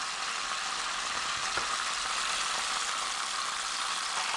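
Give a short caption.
Breaded escalopes frying in plenty of hot oil in a pan.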